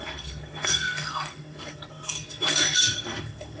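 A spoon clinking against a small china bowl: one light clink about a second in, then a few more close together around the three-second mark.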